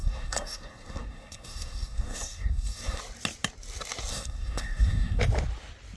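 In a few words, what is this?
wind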